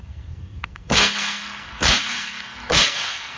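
Four gunshots fired about a second apart at a metal target, each a sharp crack followed by a short echoing tail.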